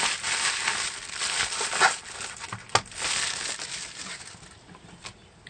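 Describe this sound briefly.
Bubble-wrap packaging crinkling and rustling as it is unwrapped by hand.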